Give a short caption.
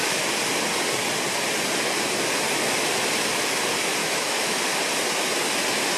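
Water pouring over a mill-dam spillway and crashing into whitewater at its foot: a steady rushing.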